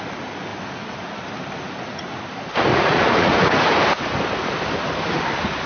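Steady rush of a mountain stream, with a louder stretch of the rushing for about a second and a half in the middle that cuts in and out abruptly.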